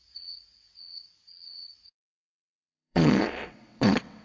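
Cricket chirping, four short chirps in about two seconds, then after a pause a run of loud, short fart sounds.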